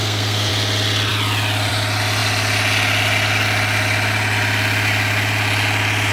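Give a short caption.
Excavator's diesel engine running steadily at idle, a loud, constant low drone.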